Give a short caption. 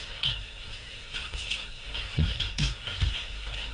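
Knife cutting raw hare leg meat away from the bone on a wooden chopping board.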